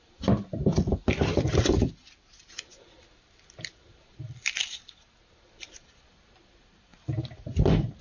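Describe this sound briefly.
Hands handling black PVC tape scrap and rolls of PVC tape: scattered soft rustles and clicks.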